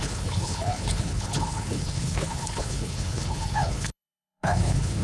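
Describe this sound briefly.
A bird calls one short note over and over at an even pace, over a steady low rumble.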